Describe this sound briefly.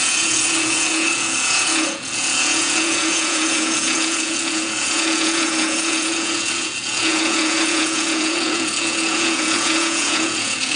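A scraper cutting into a soft-wood spindle spinning on a wood lathe: a continuous scraping hiss as shavings come off, with a steady hum underneath.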